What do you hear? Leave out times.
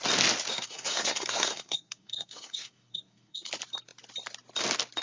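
Packaging rustling and crinkling as yarn is handled.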